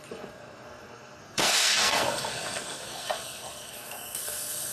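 A solenoid-valve air cannon fires a cast lead slug through the glass of a live CRT television: one sharp bang about one and a half seconds in, with the picture tube's screen shattering and a short rattling tail. Near the end a steady high hiss sets in: the TV's flyback high voltage still running and arcing in the shot-out tube.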